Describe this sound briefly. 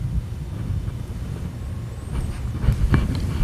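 Steady low hum of studio room noise under faint handling sounds from oil painting with a small brush.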